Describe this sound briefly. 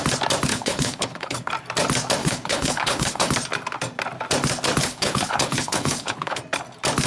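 An Eclipse 300 automatic TRK clipping machine: two short beeps from its touchscreen control panel.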